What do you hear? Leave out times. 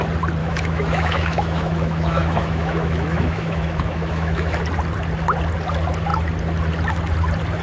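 Boat engine running with a steady low hum, with water gurgling and splashing along the hull.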